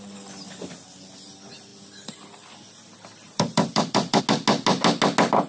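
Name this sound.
hammer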